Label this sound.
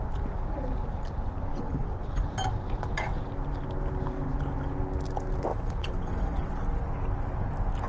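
spoon and bowl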